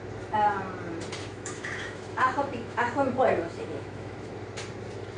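Brief, quiet speech in two short stretches over a steady low hum, with a sharp click right at the start.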